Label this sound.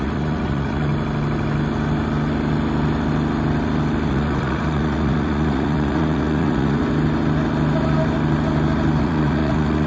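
tractor engine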